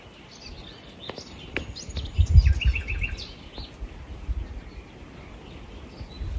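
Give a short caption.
Wild birds chirping and singing.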